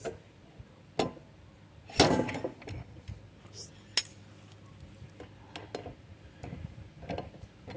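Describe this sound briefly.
Metal clinks and clatter from a Harbor Freight 5-pound slide hammer puller as it is handled on the puller jaws.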